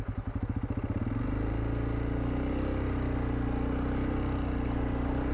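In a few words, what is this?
motorcycle engine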